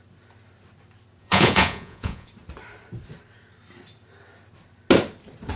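Plastic TV remote thrown into a running fan and clattering off hard surfaces: a loud clattering impact about one and a half seconds in, a few lighter knocks after it, then a second loud crack near the end.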